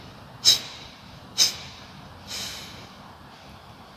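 Kapalbhati breathing: two sharp, forceful exhalations through the nose about a second apart, then a softer, longer breath out about two and a half seconds in.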